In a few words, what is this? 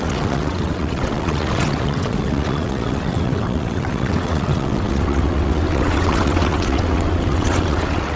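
ship engine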